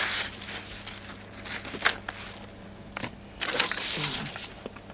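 Paper rustling and crinkling in several short bursts as a sheet of paper is handled and moved, with a single light click a little past the middle.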